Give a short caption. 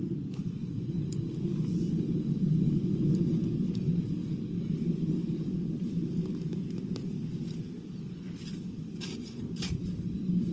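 A spade digging into garden soil and a geranium being pulled up.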